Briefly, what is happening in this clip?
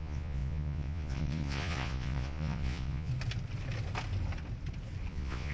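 Volvo 740's engine running steadily under load, heard from inside the cabin, while the car drives through mud and slush.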